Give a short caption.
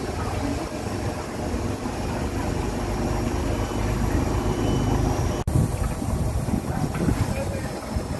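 Southern electric multiple unit, a Class 377 Electrostar, pulling away from the platform.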